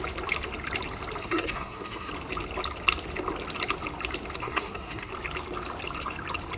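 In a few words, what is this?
running water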